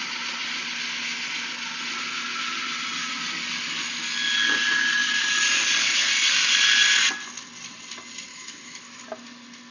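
Wood-cutting bandsaw ripping a thick block of hard, dense, long-dried pear wood along the fence. The cutting noise grows louder about three and a half seconds in and stops suddenly about seven seconds in as the cut finishes, leaving the saw running with a steady hum.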